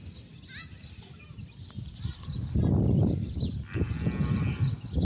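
A goat bleats once, about four seconds in. Gusts of wind rumble on the microphone, loudest around three seconds in, and small birds chirp throughout.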